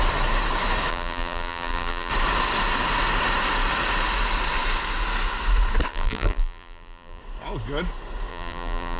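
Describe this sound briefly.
Rushing, splashing whitewater against a foam surfboard riding a broken wave, with wind on the microphone.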